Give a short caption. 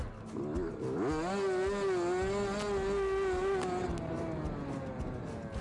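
Yamaha YZ65 two-stroke dirt bike engine revving.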